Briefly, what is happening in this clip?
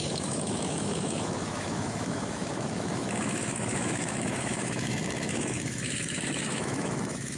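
Steady wind rush on the microphone of a camera held outside a moving Volkswagen Kombi, with the van's engine running underneath. The owners say the engine is running loud and fear a cylinder-head problem or an exhaust leak.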